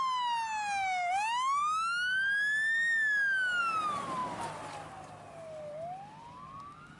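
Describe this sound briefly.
Emergency vehicle siren sounding a slow wail.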